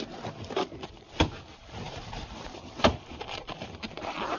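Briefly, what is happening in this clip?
Knocks and scraping in a boat's fibreglass fish box as a fish is handled.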